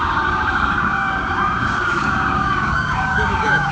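Several emergency-vehicle sirens sounding at once: overlapping slow wails that sweep down in pitch, joined about three seconds in by a fast yelp of roughly three rises a second, over a steady low rumble.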